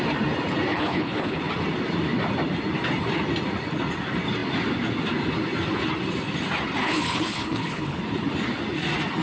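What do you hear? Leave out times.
Coal-laden open freight wagons rolling past close by: a steady rumble of steel wheels on the rails with clickety-clack over the rail joints.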